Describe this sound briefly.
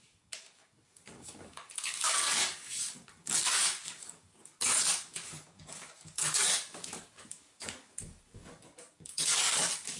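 Cordless drill working at a bathtub's rim flange: short stop-start bursts with clicks and rustling.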